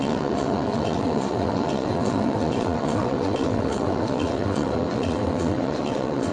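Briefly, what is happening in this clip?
Cabin sound of a VGF Pt-class tram underway: steady rolling and running noise of wheels on rail with motor hum.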